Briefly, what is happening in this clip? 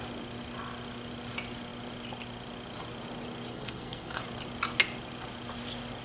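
Carving knife slicing chips off a small block of wood.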